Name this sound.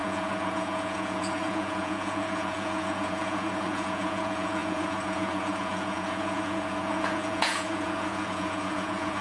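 lathe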